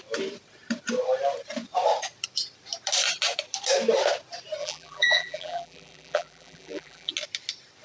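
Scattered clicks and knocks of multimeter probes and hands working on the TV board, with one short high beep about five seconds in.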